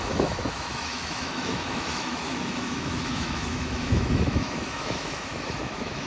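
Diesel engine of a Champion 720VHP motor grader running as the grader drives and turns, with a brief louder burst about four seconds in.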